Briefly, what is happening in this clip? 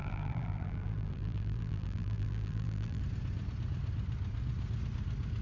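Triumph motorcycle engine running at idle and low speed, a steady low rumble.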